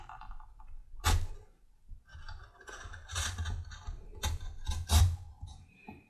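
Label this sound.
knife cutting leather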